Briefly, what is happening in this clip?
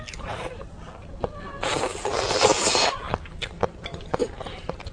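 Close-up eating of spicy glass noodles.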